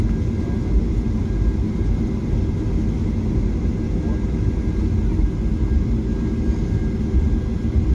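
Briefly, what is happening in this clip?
Cabin noise inside a Boeing 737-800 taxiing: a steady low rumble from the CFM56 jet engines at taxi idle and the rolling aircraft, with a few faint steady whining tones above it.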